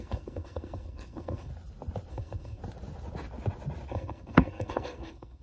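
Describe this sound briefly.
Flour being added to a plastic container of raw chicken wings.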